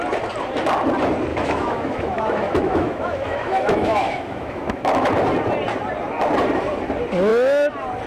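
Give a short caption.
Bowling alley din: many people chattering.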